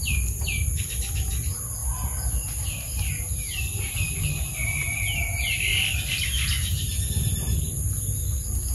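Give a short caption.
Wild birds chirping in short, sweeping notes that come in several bursts, over a steady high-pitched insect drone and a low rumble.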